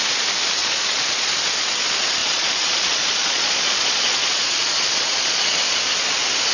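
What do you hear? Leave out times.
Dry ice blasting nozzle spraying compressed air and dry ice pellets in a loud, steady hiss, stripping grease and grime off a lacquered metal part without harming the finish.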